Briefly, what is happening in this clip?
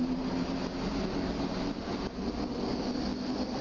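Toei Ōedo Line subway train at an underground platform: a steady heavy low rumble.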